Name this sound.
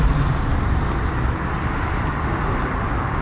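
motor scooter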